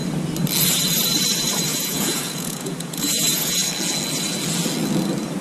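Spinning reel's drag clicking in a fast ratchet as a big smallmouth bass pulls line off against a loosely set drag on light line. It comes in two runs, with a short break about three seconds in.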